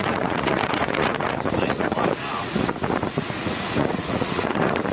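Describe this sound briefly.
Steady, loud rush of air past an unpowered glider in flight.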